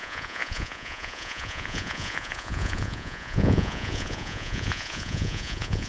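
Wind buffeting the microphone of a camera on a bicycle riding fast downhill on a paved road, over the rumble of the tyres and a few light clicks from the bike. The gusts swell and fall, strongest about three seconds in.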